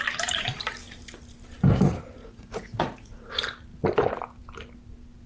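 Water poured from a plastic pitcher into a glass with ice, trailing off about half a second in. A thud about one and a half seconds in, then a run of gulps as a person drinks from the glass.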